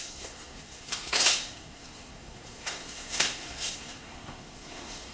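Scattered soft rustles and handling noises of hands pulling off work gloves and picking small parts out of a plastic tub, the loudest about one and a half seconds in.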